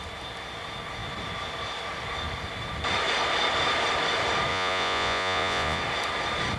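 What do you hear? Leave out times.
Diesel-electric locomotives idling.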